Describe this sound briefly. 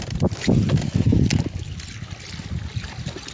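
Water sloshing and lapping against the wooden boat and the half-sunken bamboo raft.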